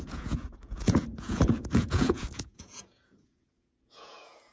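Rapid scraping, rustling and clicking for about three seconds, then it stops.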